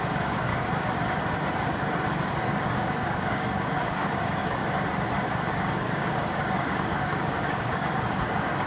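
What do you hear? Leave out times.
KiHa 40 diesel railcar's engine idling steadily while the train stands at the station.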